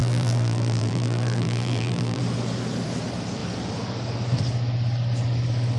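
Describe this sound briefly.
A steady low hum with a rushing noise over it, like a running motor or appliance.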